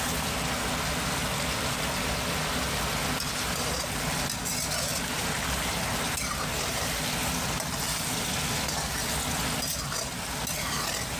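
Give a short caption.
Sauce bubbling and sizzling around chicken wings in a stainless steel wok on high heat as it reduces.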